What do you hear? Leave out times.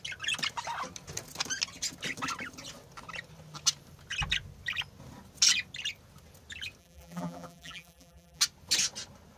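Budgerigars chirping and chattering. Many short, high calls overlap.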